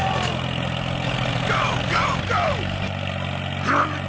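Tractor engine running steadily with a low hum that shifts pitch slightly about halfway through, while short gliding voice-like cries sound over it several times.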